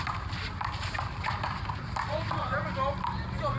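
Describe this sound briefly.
Rubber handball struck by hand and smacking off a concrete wall and pavement in quick rallies of sharp, irregular slaps.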